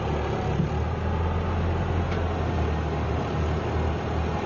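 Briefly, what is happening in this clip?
John Deere 5310 tractor's diesel engine running steadily under load, driving a mounted rice combine harvester, with the harvester's machinery going and a few brief sharp knocks scattered throughout.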